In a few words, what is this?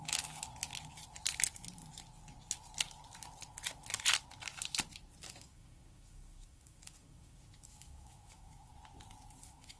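balloon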